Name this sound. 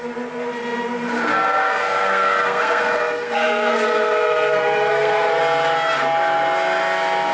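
string ensemble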